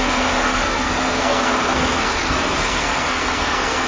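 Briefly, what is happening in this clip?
Handheld hair dryer blowing during a blow-dry, a steady loud rush of air and motor.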